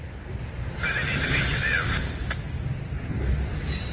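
Freight train of autorack cars rolling past with a steady low rumble. About a second in, a high wavering squeal from a wheel on the rail lasts about a second, followed by a single sharp click.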